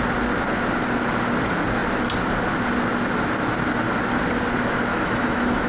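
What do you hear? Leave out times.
Steady hiss from the recording microphone with a faint low hum, and scattered light clicks of computer keys and mouse buttons, some in quick little clusters.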